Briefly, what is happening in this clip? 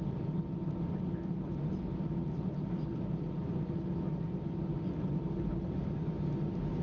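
Cabin noise of an Airbus A320-214 taxiing, heard from a window seat over the wing: its CFM56-5B engines give a steady hum and rumble at low power, with a thin steady whine above, and the level holds without any spool-up.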